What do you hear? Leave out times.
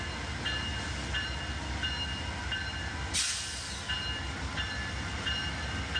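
Amtrak GE P42DC diesel locomotives throttling up as the train pulls away.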